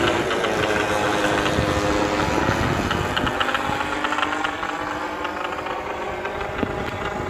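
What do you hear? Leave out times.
Laser 80 diesel four-stroke engine of a radio-controlled model plane running in flight.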